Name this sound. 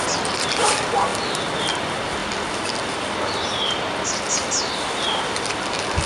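bird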